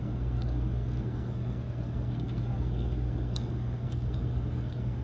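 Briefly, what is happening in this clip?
A person chewing pizza with the mouth close to the microphone, giving scattered small wet clicks and smacks. Under it runs a steady low hum.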